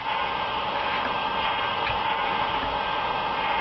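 LionChief locomotive sound board playing a steady steam hiss through the toy locomotive's small speaker while the engine stands still, with a couple of faint soft ticks.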